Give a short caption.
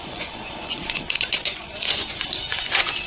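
Knife blade scraping and cutting into a stick of white school chalk: faint crisp scratches and small snaps at irregular intervals.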